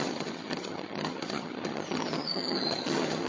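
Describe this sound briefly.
Fireworks going off without pause: a dense run of bangs and crackling.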